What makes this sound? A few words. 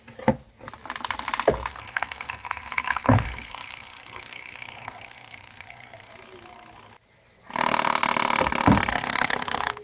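snake tail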